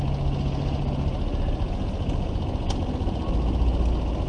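An engine idling steadily. Its low hum changes about a second in, and there is a single sharp click about two and a half seconds in.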